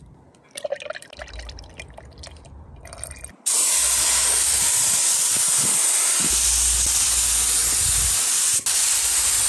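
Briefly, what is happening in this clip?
Gravity-feed paint spray gun spraying paint onto a motorcycle fuel tank.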